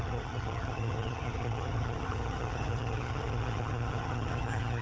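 Diesel locomotive running under load as it approaches hauling a freight train, a steady heavy low rumble. Faint short falling bird chirps come every couple of seconds, and a horn note starts right at the end.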